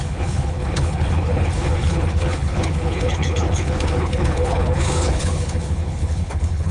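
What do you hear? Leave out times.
1973 Volkswagen Beetle's air-cooled flat-four engine idling steadily, heard from inside the cabin.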